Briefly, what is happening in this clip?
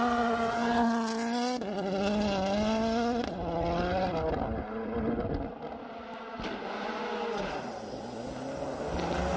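M-Sport Ford Fiesta WRC rally car's 1.6-litre turbocharged four-cylinder engine at full throttle on snow, revving up and snapping through quick gear changes as the car passes flat out.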